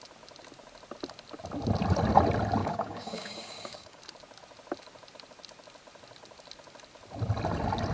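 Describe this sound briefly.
Scuba diver's breathing heard underwater.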